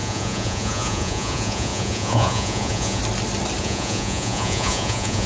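Steady sizzling of lamb roasting on a grill, with one brief mouth sound a little over two seconds in from someone eating the hot meat.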